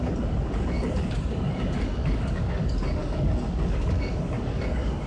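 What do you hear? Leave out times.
R32 subway car running along elevated track, heard from inside the lead car: a steady loud rumble of wheels and structure with clacks from the rail joints.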